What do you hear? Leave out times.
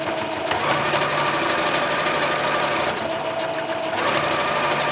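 Singer Confidence sewing machine stitching steadily through layered fabric scraps.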